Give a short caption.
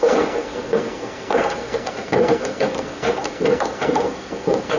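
Curved body scissors snipping through a clear polycarbonate RC car body shell in short, irregular cuts as a wheel arch is nibbled out, with the thin plastic rubbing and scraping as it is handled.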